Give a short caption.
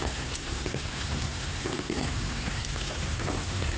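Steady rain.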